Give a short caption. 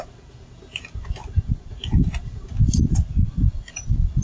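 Typing on a computer keyboard.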